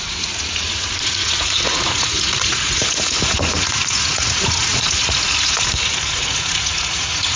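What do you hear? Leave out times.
Chicken thighs sizzling as they pan-fry in a stainless steel skillet: a steady hiss with scattered sharp pops and clicks.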